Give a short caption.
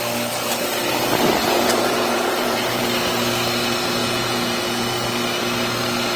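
Goodman central air-conditioner condenser running: a steady electrical hum from the compressor under the rushing of the outdoor fan.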